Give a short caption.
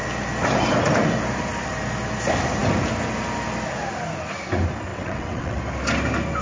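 Heavy truck's diesel engine running while it maneuvers, with several short sharp air-brake hisses.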